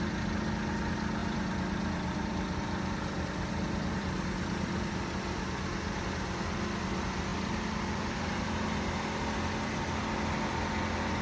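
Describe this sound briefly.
Mitsubishi Minicab kei truck's small three-cylinder engine idling steadily.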